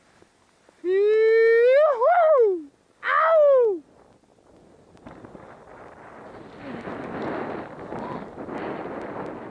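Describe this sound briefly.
High, drawn-out whoops from a snowboarder.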